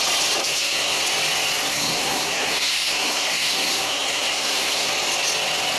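Electric pressure washer running, its jet of water hissing and spattering against the plastic blower fan of an air conditioner's indoor unit.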